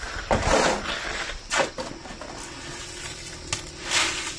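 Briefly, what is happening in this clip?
Irregular scraping and crunching of gravel and stone being worked by hand with a shovel and trowel while a stone-slab path is laid, with a steady faint high hum behind.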